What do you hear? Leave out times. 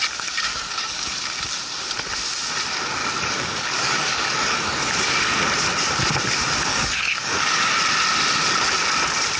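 Wind rushing over the camera's microphone and skis hissing on snow during a fast downhill run.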